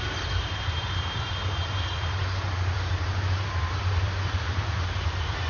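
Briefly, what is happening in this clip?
Diesel locomotive approaching slowly at the head of an express train, its engine's low rumble steady and slowly growing louder as it nears.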